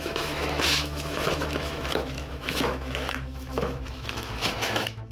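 Cardboard shipping box being opened by hand: cardboard flaps and packing tape rustling and scraping in a string of short crackles, over a steady low hum.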